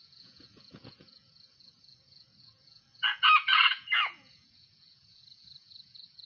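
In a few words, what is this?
rooster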